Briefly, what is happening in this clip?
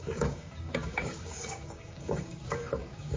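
Silicone spatula stirring and turning mutton pieces in a large metal pot, with irregular knocks and scrapes against the pot and a light sizzle as the meat sautés in a little oil with salt.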